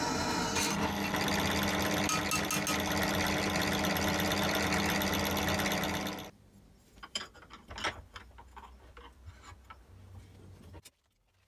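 Bench drill press motor running steadily while drilling holes in an aluminium strip, with a quick run of four sharp ticks about two and a half seconds in. The machine then stops, leaving light handling clicks. Near the end a Makita angle grinder starts cutting an aluminium bar held in a vise, with a harsh grinding hiss.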